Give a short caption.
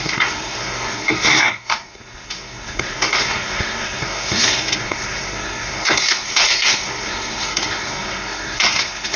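Handling noises of a glass pie dish being lifted out of an oven and set down on a stovetop.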